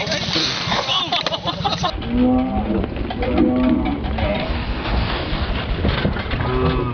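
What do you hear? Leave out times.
A small four-wheeler's engine running with a steady low hum under raised voices.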